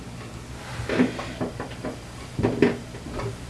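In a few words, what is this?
handling noise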